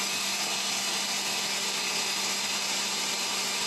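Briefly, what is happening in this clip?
Electric stand mixer running steadily, its wire whisk beating a foamy egg and sugar mixture in a stainless steel bowl.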